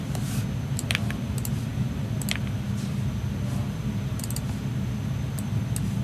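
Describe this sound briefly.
Scattered, irregular clicks of a computer mouse and keyboard over a steady low electrical hum.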